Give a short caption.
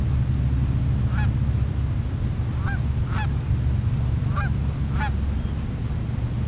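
Canada geese honking.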